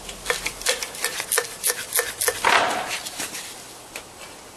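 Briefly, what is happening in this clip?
Clicks and light knocks of the distributor being worked loose and pulled out of a Jeep 4.0 straight-six engine block, plastic cap and metal housing clacking together.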